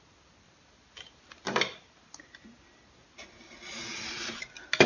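Craft knife blade drawn along a metal ruler, slicing through card stock: a quiet scratching hiss about a second and a half long near the end. A light knock comes before it and a sharper knock after it.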